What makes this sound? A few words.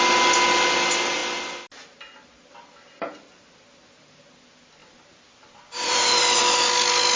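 table saw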